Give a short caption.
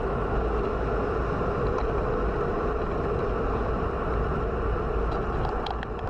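Loud, steady wind noise buffeting the camera microphone of a bicycle moving fast downhill.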